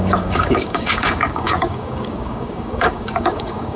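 Two-gallon hand-pump garden sprayer being pumped up to pressure: irregular sharp plastic clicks and knocks from the pump handle and plunger. A low hum stops about half a second in.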